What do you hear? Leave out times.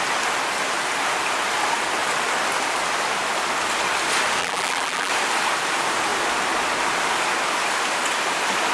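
Steady rush of sea surf washing against the rocks below the cliffs.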